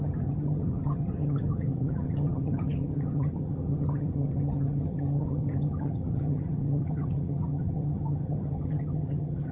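Water dripping and trickling from a wet cast net as it is handled and picked over: many small scattered drips and ticks over a steady low hum.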